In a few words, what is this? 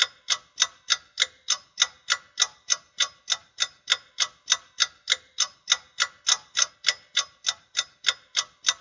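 clock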